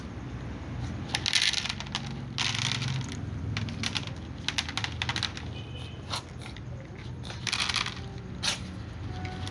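Cats crunching dry kibble, with pellets clattering on a plastic feeding tray, in irregular crackly bursts that are loudest about one and a half, two and a half and seven and a half seconds in.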